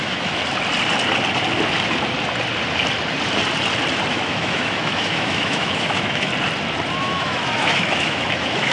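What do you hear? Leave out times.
Small sea waves washing and lapping around rocks in shallow water, a steady rush with a few brief splashes.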